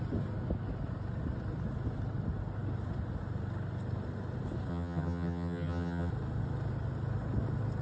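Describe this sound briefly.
Snowmobile engine running steadily while under way, a constant low drone with no breaks or changes in speed.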